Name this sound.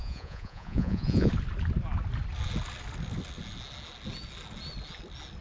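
seabirds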